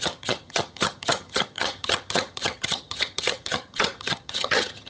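A deck of tarot cards being shuffled by hand: a quick, even run of light card slaps, about five a second.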